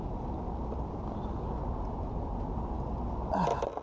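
Steady low rumble of wind buffeting the action camera's microphone, which cuts out near the end, just after a brief loud sound that falls in pitch.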